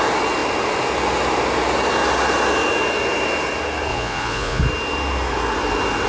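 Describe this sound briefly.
Handheld hair dryer blowing: a continuous rush of air with a thin, steady high whine over it, swelling and easing a little as it is moved around the head.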